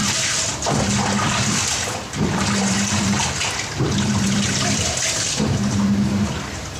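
Clothes being hand-washed in a basin of water: rhythmic scrubbing and sloshing strokes about every one and a half seconds, each followed by a short low hum.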